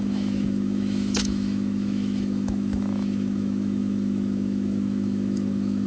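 Steady low machine hum with a sharp click about a second in and a fainter tick a little later.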